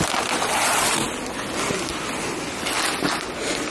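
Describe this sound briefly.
Plastic-wrapped flat packs being handled.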